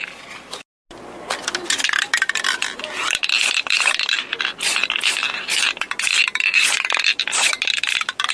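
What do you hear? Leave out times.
Aerosol spray-paint can in use on plastic car interior trim.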